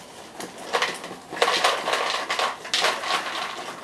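Dry Pop-Tarts cereal pieces poured from the box into a plastic bowl, rattling in as the box is tipped, in several spurts from about a second in.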